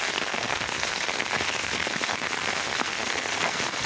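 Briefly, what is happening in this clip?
Steady rain falling, a dense, even patter of drops on the ground and surrounding surfaces.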